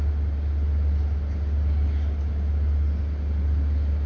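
Steady low rumble of a diesel passenger train idling at the platform.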